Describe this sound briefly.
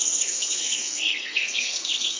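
Busy chorus of rainforest birds: many quick chirps and whistled, falling trills overlapping, rising and easing off in waves.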